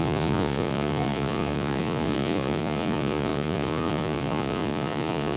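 Steady background din of a busy market, with a few faint clicks.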